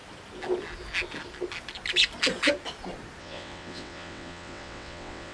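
Birds calling: a quick run of short, sharp chirps between about a half and two and a half seconds in, then quieter.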